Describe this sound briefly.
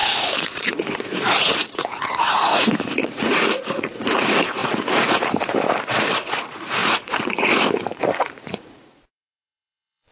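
A person biting into crunchy food.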